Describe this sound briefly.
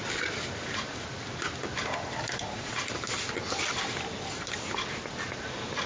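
Hands handling an opened tablet's plastic frame and circuit board: intermittent rubbing and scraping.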